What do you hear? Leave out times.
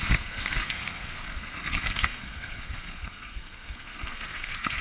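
Mountain bike, ridden without its chain, rolling fast down a dirt forest trail: tyre noise on the ground with bursts of rattling and clatter as it runs over bumps.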